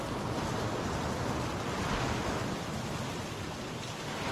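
Steady rush of ocean surf breaking on a sandy beach.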